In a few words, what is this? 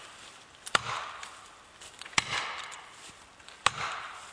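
felling wedge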